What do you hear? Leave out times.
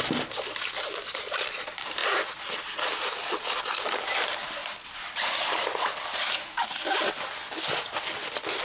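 Hands rubbing and handling a fabric laptop backpack: dense rustling and scratching of the cloth.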